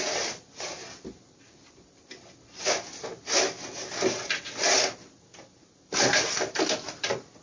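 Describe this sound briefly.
Plastic circular-track cat toy clattering as a cat bats the mouse piece around inside its track.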